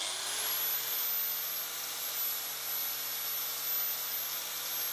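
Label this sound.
sanding disc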